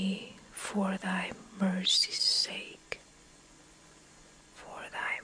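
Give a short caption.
Whispered speech in two phrases, with a short pause between them.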